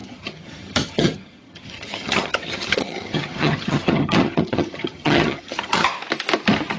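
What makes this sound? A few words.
knocking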